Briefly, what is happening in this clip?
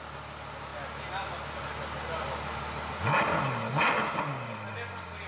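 Ferrari F12's V12 engine, its exhaust valves held open.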